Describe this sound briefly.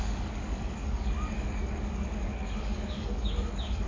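Birds calling.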